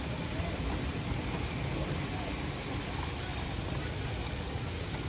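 Fish deep-frying in a large wok of hot oil, a steady sizzle, over a constant low rumble, with background chatter.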